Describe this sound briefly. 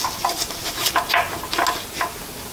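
Light, irregular metal clicks and taps of a hex key tightening the set screw of the brake coupling on a Jet JWL-1642EVS lathe spindle.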